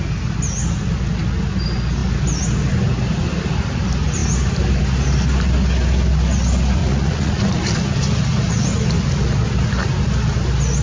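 Outdoor ambience: a low steady rumble that swells about halfway through, with a short high chirp repeated about once a second and a few faint clicks.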